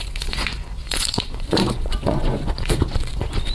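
Close-miked mouth sounds of chewing and swallowing jelly squeezed from a plastic stick sachet, with crinkling of the sachet and scattered sharp clicks.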